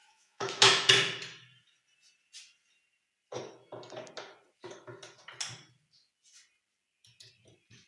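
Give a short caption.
Kitchen rolling shutter being fitted into its aluminium cabinet frame: scattered knocks and clatters as the parts are handled.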